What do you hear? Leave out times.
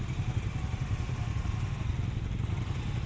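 Motorcycles and scooters idling in a slow-moving queue: a steady low rumble.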